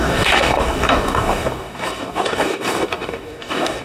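A new mainsail being hoisted by hand: sailcloth rustling, with irregular clicks and knocks from the sail and its fittings at the mast, the loudest cluster about half a second in.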